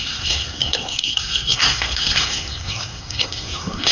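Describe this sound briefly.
A spoon scraping and stirring through a crumbly dal-and-egg mixture in an aluminium pot, with the crinkle of a plastic spice sachet, in irregular scratchy bursts.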